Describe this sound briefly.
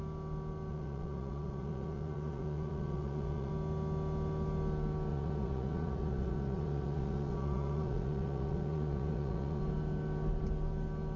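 Engine of a steel-tracked land-clearing machine running steadily at an even pitch, with a few short knocks scattered through.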